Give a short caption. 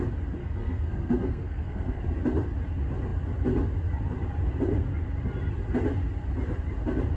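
Electric train running along the track, heard from inside the front car.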